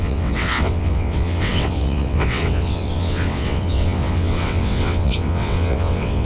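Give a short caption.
Fishing gear being handled, a padded case and plastic tubes: scattered sharp clicks and knocks.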